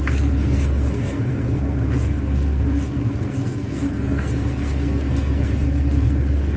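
A steady low mechanical hum, with a few light scrapes and taps of a spatula stirring pork pieces in a frying pan.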